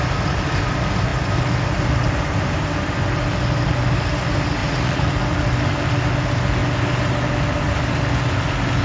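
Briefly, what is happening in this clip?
Two Gleaner combines (M2 and L2) running steadily under load while harvesting soybeans: a continuous drone of engines and threshing machinery.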